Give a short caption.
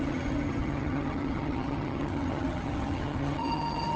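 Israel Railways double-deck passenger train pulling out of the platform: a steady rumble of the cars rolling past with a low hum.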